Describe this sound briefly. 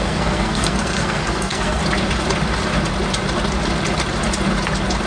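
Heavy rain falling steadily as an even hiss, with many sharp taps of single drops striking close by.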